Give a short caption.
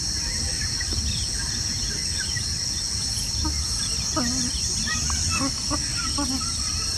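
Steady high-pitched drone of an insect chorus over a low rumble.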